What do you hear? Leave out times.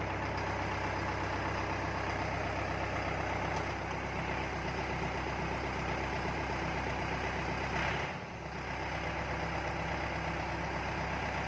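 Mahindra 4025 tractor's diesel engine idling steadily after start-up.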